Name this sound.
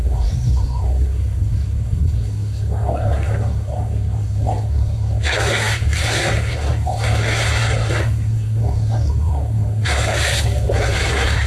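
water lapping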